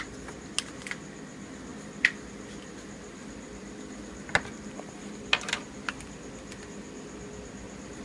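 Scattered light clicks and taps of plastic Play-Doh pieces being handled: a dough can being opened and pink clay dug out with a small plastic tool. There are about eight short knocks, spaced irregularly, over a faint steady hum.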